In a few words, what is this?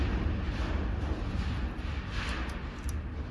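feeler gauge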